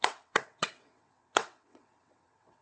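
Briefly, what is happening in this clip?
Hands clapping and slapping against each other while signing in American Sign Language: scattered sharp slaps.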